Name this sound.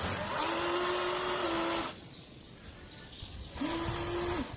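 RC excavator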